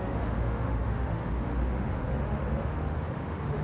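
Steady city street traffic noise with a low engine rumble from vehicles on the road.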